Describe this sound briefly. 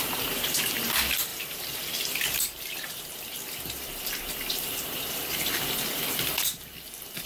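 A thin stream of tap water splashing onto a wooden cutting board and a live swimming crab as it is washed, with runs of quick rubbing and scraping clicks from hands working the shell, and a few single sharp knocks of shell against the board.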